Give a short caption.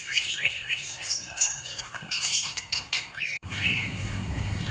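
Several caged aviary birds chirping and squawking: many short rising chirps mixed with harsher squawks.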